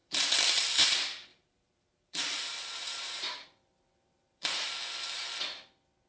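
Arc welding in three bursts of about a second each with short pauses between: a nut being welded onto a broken, rusted-in bolt in a tractor's rear axle housing so the bolt can be backed out. The heat of the weld expands the bolt and crushes the rust in its threads.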